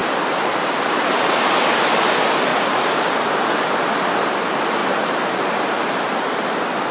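Pacific surf breaking on rocks far below a sea cliff, heard as a steady, even wash of noise with no single wave standing out.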